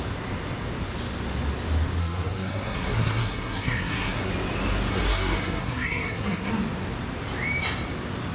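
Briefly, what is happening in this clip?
Steady rumble of passing street traffic.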